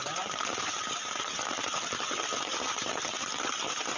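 Heavy tropical rain pouring down, a dense steady patter of countless drops.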